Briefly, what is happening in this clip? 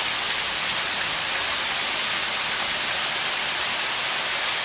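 Heavy thunderstorm rain pouring down in a steady hiss.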